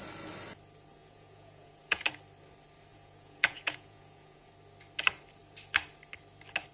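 Metal spoon clicking against the sides of a plastic tub while stirring thick aloe vera gel: a handful of sharp clicks, several in quick pairs, over a low hum. A steady hiss stops about half a second in, and the sound cuts off suddenly near the end.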